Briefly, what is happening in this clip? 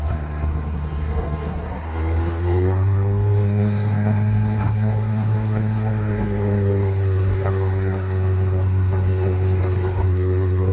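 Small outboard motor driving an inflatable boat along.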